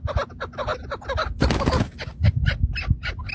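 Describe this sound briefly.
Chukar partridges calling in a rapid, continuous run of repeated clucking notes.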